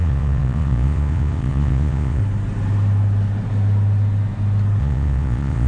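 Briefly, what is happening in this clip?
Massey Ferguson 6180 tractor's straight-piped six-cylinder diesel running steadily under mowing load, heard from inside the cab.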